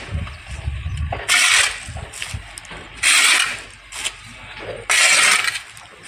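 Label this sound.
spade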